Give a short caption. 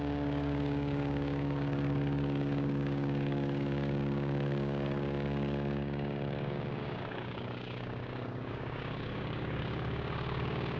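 Propeller aircraft engine droning steadily.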